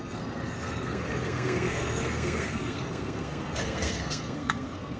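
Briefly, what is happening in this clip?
Steady street traffic rumble with voices in the background.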